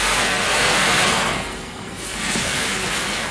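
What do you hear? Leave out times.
Pleated woven cloth set with small metal plates, pushed and gathered by hand across a tabletop: swishing and rustling that swells and fades in waves.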